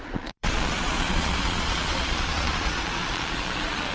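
A moment of speech cut off abruptly, then steady outdoor background noise: a low rumble with a hiss above it, unchanging to the end.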